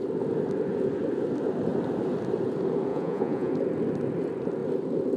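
Steady rushing noise of a bicycle being ridden: tyres rolling on a smooth asphalt bike path.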